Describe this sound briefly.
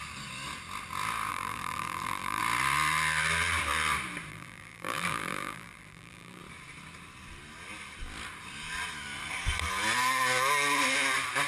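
Dirt bike engines revving hard as riders climb a steep dirt hill, the pitch rising and falling with each throttle blip. The revving comes in several passes.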